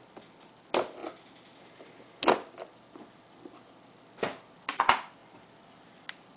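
Clear plastic tub with clip handles being handled and shifted on a wooden table: a string of sharp plastic knocks and clicks, loudest around two and a half and four and a half seconds in, with quiet between.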